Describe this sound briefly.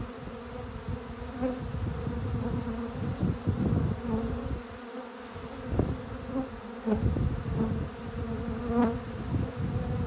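A dense crowd of honeybees buzzing at a feeder: a steady, low-pitched hum of many wings.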